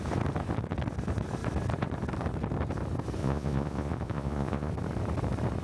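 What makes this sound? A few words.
motorcycle engine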